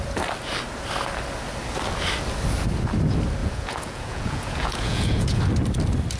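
Footsteps on gravel and dirt, a string of short crunching clicks, over a low uneven rumble on the microphone that swells twice.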